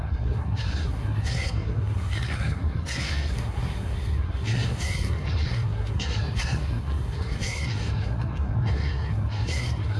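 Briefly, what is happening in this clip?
Gulls calling again and again, many short pitched cries, some overlapping, over a steady low rumble.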